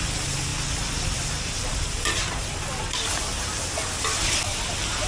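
Food sizzling and frying in a large steel wok as it is stir-fried, with metal spatulas scraping against the pan. Several sharper scrapes come in the second half.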